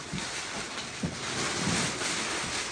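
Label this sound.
plastic wrap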